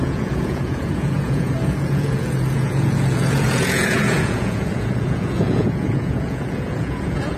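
Car engine running steadily, heard from inside the cabin while driving, with a brief rush of noise about halfway through as a loaded tractor trolley passes close alongside.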